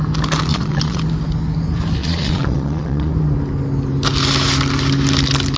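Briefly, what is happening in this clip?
Crinkling and rustling of a fast-food sandwich wrapper and bites into a chicken sandwich.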